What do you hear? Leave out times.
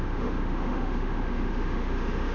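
Dynapac CC522 tandem asphalt roller's diesel engine running steadily at an unchanging speed while the roller compacts fresh asphalt.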